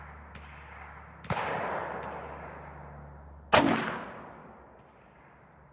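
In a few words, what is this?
revolver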